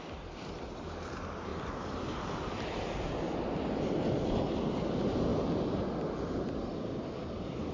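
Surf breaking and washing up the beach, a steady rush that swells to its loudest around the middle and eases off, with wind buffeting the microphone.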